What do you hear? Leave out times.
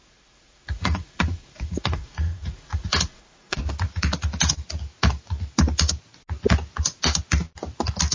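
Computer keyboard typing, faint over a video-call microphone: irregular runs of key clicks.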